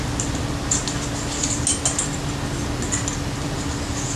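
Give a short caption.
Schneider Xenon lens being turned onto the thread of a Kodak Retina Reflex IV camera body.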